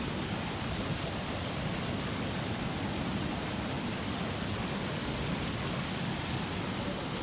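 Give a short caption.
Whitewater rapids rushing through and under a logjam: a loud, steady wash of churning river water with no let-up.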